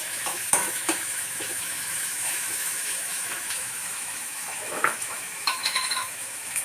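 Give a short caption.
Chopped tomatoes, onion and green chillies frying in oil in a kadhai, with a steady sizzle. A steel spatula stirs them, clicking and scraping against the pan a few times.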